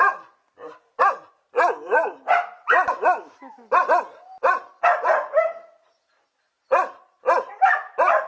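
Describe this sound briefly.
A large shepherd-type dog barking in quick runs of short, pitched barks.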